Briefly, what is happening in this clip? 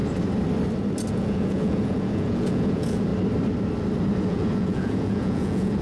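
Steady drone of a Boeing 787 airliner cabin in cruise, the low rush of engines and airflow.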